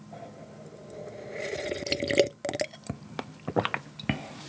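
Water being gulped straight from a glass pitcher, with a run of sharp swallowing clicks, drunk to cool the mouth after very spicy noodles.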